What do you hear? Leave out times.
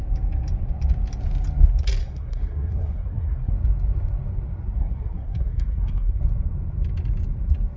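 Car driving, heard from inside the cabin.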